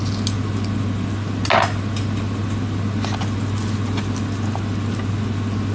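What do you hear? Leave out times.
Dry onion skin being peeled by hand, faint scattered crackles and clicks over a steady low hum.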